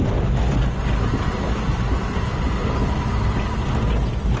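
Car driving along, a steady low engine and road rumble heard from inside the cabin.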